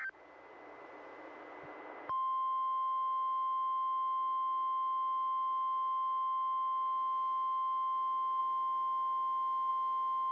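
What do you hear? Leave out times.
NOAA Weather Radio emergency alert from a weather radio receiver. The SAME header's data bursts sound as a harsh warbling screech.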